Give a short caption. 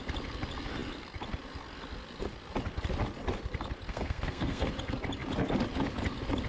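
Enduro mountain bike descending a dirt forest singletrack: tyres rumbling over the ground, the bike rattling and knocking over bumps, and wind buffeting the microphone.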